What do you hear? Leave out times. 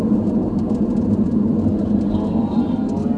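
Car driving, heard inside the cabin: steady engine and tyre road noise with a constant low hum.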